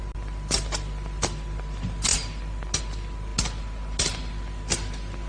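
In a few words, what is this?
tapping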